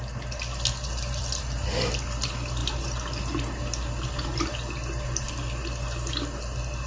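Bathroom faucet running a thin steady stream into the sink, with small irregular splashes as a makeup brush is rinsed and rubbed against a palm under the water.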